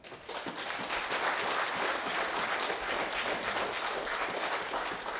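Audience applauding, swelling up within the first half second and then holding steady.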